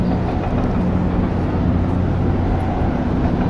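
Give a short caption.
Steady low engine hum of street traffic, a continuous drone with no sudden events.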